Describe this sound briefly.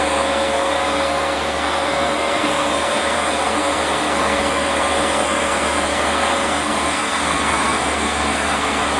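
Vax Platinum Power Max carpet washer running steadily while cleaning a carpet: a loud, even motor rush with a steady whine.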